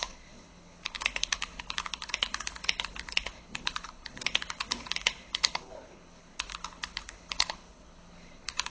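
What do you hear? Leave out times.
Fast touch-typing on a custom 60% mechanical keyboard: Everglide Dark Jade switches, lubed with Krytox 205g0 and filmed, in a Tofu 60 case with a brass plate and PBT OEM keycaps.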